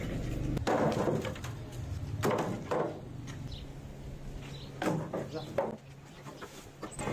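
Dry firewood branches knocking and clattering together as they are loaded into and wheeled in a metal wheelbarrow, in a string of irregular sharp knocks.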